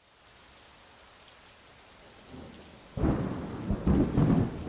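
Steady rain fading in, then a sudden loud thunderclap about three seconds in that rumbles on with several surges.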